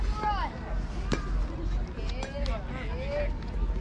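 Spectators at a youth baseball game calling out in short bursts of voice, with one sharp knock about a second in.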